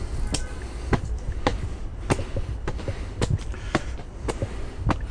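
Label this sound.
footsteps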